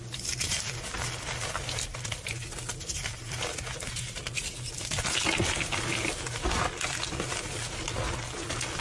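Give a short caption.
Hands crumbling a pressed block of glittered gym chalk and crushing and rubbing the loose chalk powder with rose petals: dense crunching and crackling, played at double speed.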